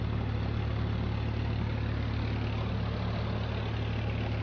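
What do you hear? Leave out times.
Tractor diesel engines running steadily under load while pulling a super seeder through straw stubble.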